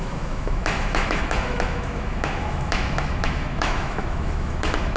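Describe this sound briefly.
Chalk tapping and clicking against a chalkboard while a word is written.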